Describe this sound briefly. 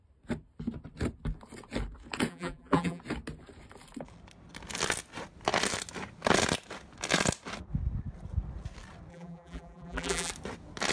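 Hands squeezing, pressing and kneading slime, making rapid runs of small pops and crackles as air pockets burst.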